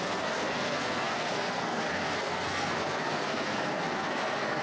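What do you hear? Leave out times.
A motorboat running along a canal, with steady water noise and wind on the microphone.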